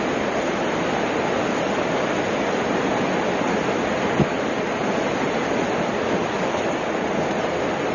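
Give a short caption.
Steady, even rushing noise of heavy typhoon rain and floodwater, with a few small knocks.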